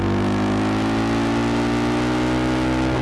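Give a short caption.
Thumpstar 140cc pit bike's single-cylinder four-stroke engine pulling along a dirt trail.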